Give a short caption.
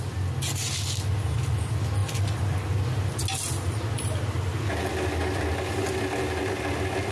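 A spoon stirring spices frying in oil in a stainless steel pot.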